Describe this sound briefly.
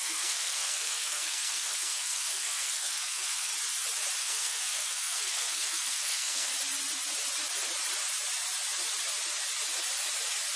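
Robot-arm plasma cutting torch cutting through a steel hollow section, a loud, steady hiss of the cutting jet.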